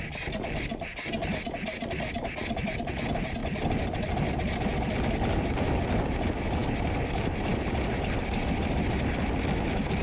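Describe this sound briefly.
Two-cylinder Briggs and Stratton engine with a wooden propeller, hand-propped on a cold start with the throttle cracked. It catches at once and settles into a steady run, the prop turning.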